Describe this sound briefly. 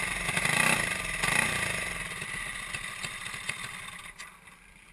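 Go-kart's Honda GX200-type clone single-cylinder four-stroke engine running loud at speed, heard from on board.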